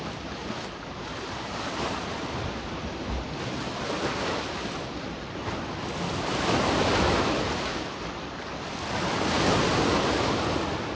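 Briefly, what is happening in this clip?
Small Adriatic Sea waves washing onto the shore.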